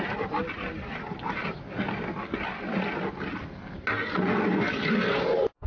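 Long-handled ladle stirring and scraping thick semolina halwa against the sides of a large aluminium cooking pot, with voices in the background; the sound cuts off suddenly near the end.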